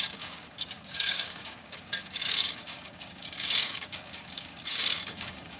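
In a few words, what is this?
scraping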